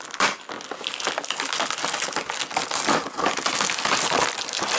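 Plastic packaging crinkling and crackling in irregular bursts as a small bagged part is pulled out of a cardboard advent-calendar compartment, getting louder toward the end.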